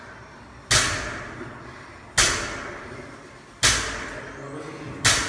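Barbell loaded with bumper plates hitting the rubber gym floor at the bottom of each deadlift rep: four knocks about one and a half seconds apart, each ringing briefly.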